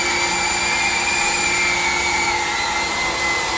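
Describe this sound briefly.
Kent hot water carpet extractor running, its vacuum motor sucking the water back up out of a dampened carpet while the brushes scrub. A steady loud whine that shifts slightly in pitch a few times.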